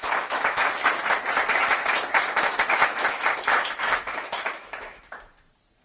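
Audience applauding, a dense spatter of clapping that starts at once and dies away after about five and a half seconds.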